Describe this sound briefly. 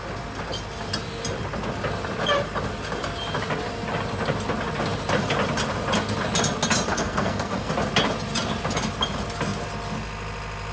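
A JCB JZ140LC tracked excavator's diesel engine running.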